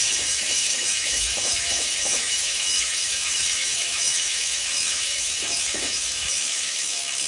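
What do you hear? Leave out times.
DT Swiss 350 rear hub's star-ratchet freehub buzzing as the wheel spins freely, its pitch slowly falling as the wheel slows.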